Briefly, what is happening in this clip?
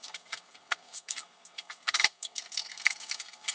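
Quick clicks, taps and metallic clinks of tools, screws and metal parts being handled while a flat-screen TV is taken apart.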